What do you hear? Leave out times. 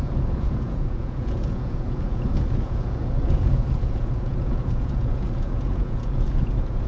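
Car driving along the expressway: a steady low rumble of engine and road noise that swells slightly at times.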